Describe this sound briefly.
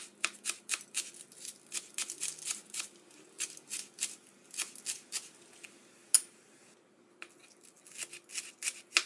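Kitchen knife chopping spring onions on a plastic cutting board.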